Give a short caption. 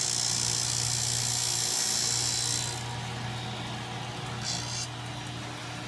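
Automatic circular-saw-blade sharpening machine running with a steady motor hum.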